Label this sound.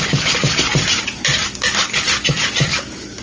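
whisk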